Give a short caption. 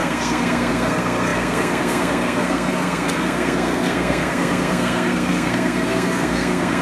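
Steady low mechanical hum with a hiss over it, from running aquarium equipment such as the air pump and filter that drive the tank's bubble curtain.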